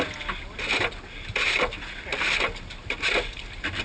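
Small waves slapping and splashing against the hull of a small sailing dinghy, in irregular splashes about two a second.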